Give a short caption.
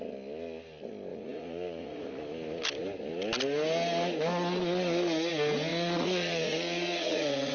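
Motorcycle engine revving up and down over and over, the pitch wavering with each blip of the throttle.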